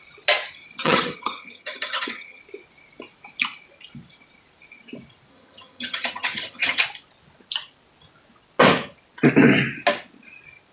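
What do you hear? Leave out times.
Eating a seafood boil: mussel shells clicking and clattering as the meat is picked out, with chewing in between. It is a scatter of sharp clicks.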